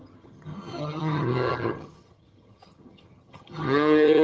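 Holstein calves mooing: two drawn-out calls over a second long each, the second louder, near the end. Hungry calves calling for milk at bottle-feeding time.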